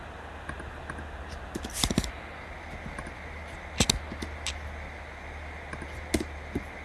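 A few computer mouse clicks: a quick group of two or three about two seconds in, then single clicks later. Under them runs a faint steady low hum.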